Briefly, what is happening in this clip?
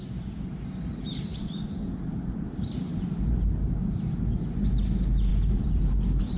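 Birds calling.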